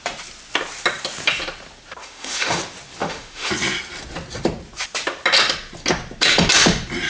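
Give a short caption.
Metal-on-metal clinks and knocks of tools and fasteners while a new rear strut assembly is bolted to a car's hub and its brake line bracket is reattached.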